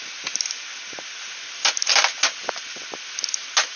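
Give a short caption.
Handling noise at a workbench: a metal hatchet, small tools and a wooden block being picked up and set down, giving scattered light clicks and knocks.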